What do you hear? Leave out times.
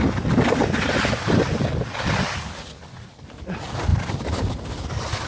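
Wind rushing over the microphone during a ski run, with skis hissing and scraping across the snow in surges.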